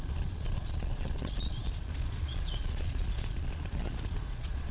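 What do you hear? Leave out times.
Wind buffeting the microphone as a steady low rumble.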